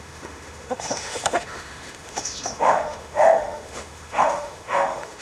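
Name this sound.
chicken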